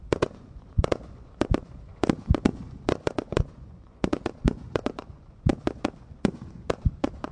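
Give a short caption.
Fireworks display.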